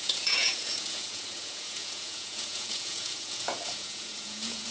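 Chopped onion sizzling as it fries in oil, a steady hiss. About half a second in, a spoon clinks once against a glass bowl.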